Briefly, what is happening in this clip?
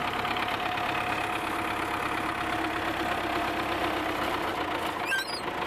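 Diesel engine of an MTZ Belarus wheeled tractor running steadily as the tractor drives.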